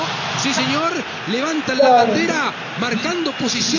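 Speech: voices in short rising-and-falling phrases amid a goal celebration, with a brief louder shout about two seconds in.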